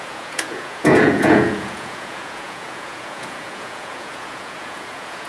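Handling noise on a handheld microphone as it is lowered and set down: a small click, then two short rustling thumps about half a second in, followed by steady faint hiss.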